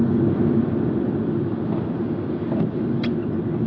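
Road traffic passing on a highway: steady engine and tyre noise from vehicles, including heavy lorries.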